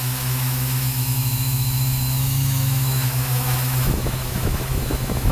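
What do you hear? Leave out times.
Q800 multirotor drone's electric motors and propellers heard from its onboard camera: a loud, steady hum whose pitch wavers up and down as the motors hold the craft in a low hover.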